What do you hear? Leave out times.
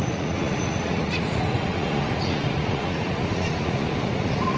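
Steady low background rumble, with a few short, high chirps from caged zebra finches scattered through it.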